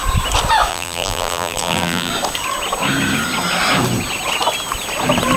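Chickens clucking and calling, a run of short, varied calls.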